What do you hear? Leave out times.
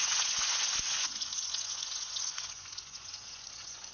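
Onions and tomato slices frying in hot oil in a wok.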